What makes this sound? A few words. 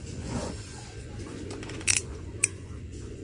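clicking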